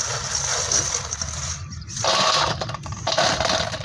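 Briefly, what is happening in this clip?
Crisp fried aathandangai chips rustling and crackling as they are tossed by hand in a stainless steel colander to coat them with spice powder.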